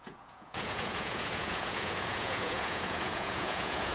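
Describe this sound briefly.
A loud, steady rushing noise.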